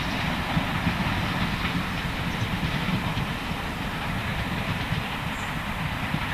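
Distant train hauled by steam locomotive 2890 with Class 25 diesel D7612 running away along the line: a steady low rumble with some wheel clatter, slowly fading.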